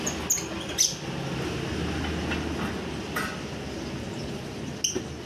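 Caged lovebirds giving short, sharp, high squawks, about five of them at irregular intervals.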